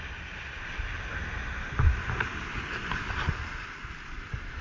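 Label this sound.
sea water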